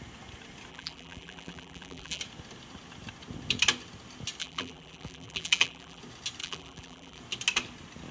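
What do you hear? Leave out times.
Hardinge DV-59 lathe's six-position end-working turret being indexed by hand: a few light clicks.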